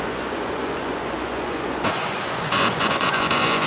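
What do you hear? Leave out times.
Insects chirping faintly in short repeated high trills over a steady outdoor hiss.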